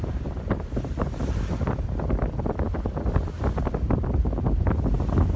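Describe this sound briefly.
Wind buffeting the microphone on a moving ferry: a loud, gusty rumble over the rush of choppy harbour water.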